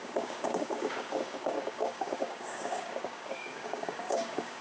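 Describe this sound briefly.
Small metal clicks, taps and rattles of hand-tool work on a car's instrument cluster, as a ring terminal is run down onto its ground stud with a nut driver and the wires are handled.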